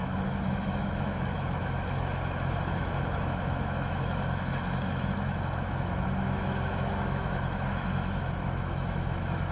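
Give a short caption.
Heavy engine idling steadily: a constant low hum with steady overtones and no change in speed.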